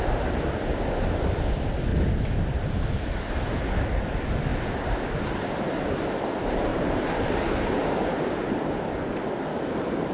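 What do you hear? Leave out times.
Ocean surf washing onto the beach.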